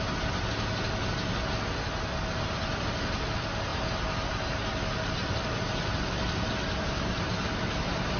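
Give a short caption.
Bus engine and road noise heard from inside the cabin while driving: a steady low drone with a thin steady whine above it.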